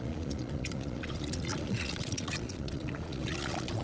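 Fishing boat on the river at night: a steady low rumble with scattered light clicks and knocks from handling the net and catch aboard, one slightly louder knock about two seconds in.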